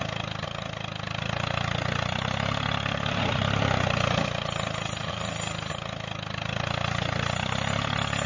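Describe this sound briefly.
Small electric gear motor of a homemade toy tractor running steadily as it drives through loose soil, towing a loaded trolley.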